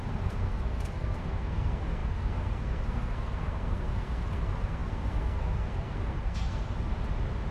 Wrocław Główny - main station ambience track1
Wrocław Główny main station, short snippet of station ambience, heard from a train window
(Sony PCM D50, Primo EM172)